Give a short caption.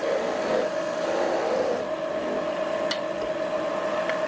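Wood lathe running with a steady motor whine.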